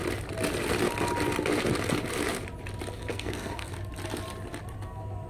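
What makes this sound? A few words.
plastic bag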